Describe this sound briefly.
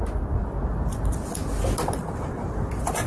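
Hands tying and tightening line on a collapsible mesh fish trap: a few sharp small clicks and snips.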